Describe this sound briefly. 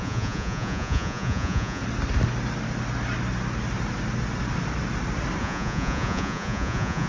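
Steady low mechanical hum under constant background noise, with a few faint bumps.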